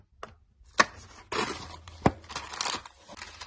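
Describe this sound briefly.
Crinkling and rustling of plastic candy packaging as it is handled and torn open, in bursts separated by pauses. A few sharp knocks come in among them, the loudest late on.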